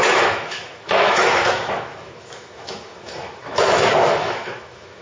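Orange one-handed bar clamps being released and laid down on the table-saw top: three short clattering handling noises, one at the start, one about a second in and one near four seconds.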